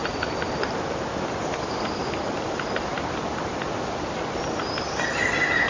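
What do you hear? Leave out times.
Great spotted woodpecker pecking at tree bark, scattered faint taps over a steady outdoor hiss, with small birds chirping faintly and high-pitched in the background.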